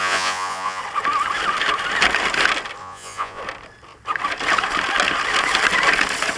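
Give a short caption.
Onboard sound of a Traxxas Stampede RC truck driving over grass: the electric motor and gears whine, wavering in pitch, with rattles and knocks from the chassis.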